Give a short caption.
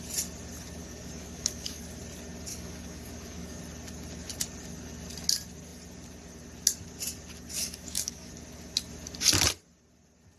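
Scattered small clicks of an RJ45 plug and crimping tool being handled.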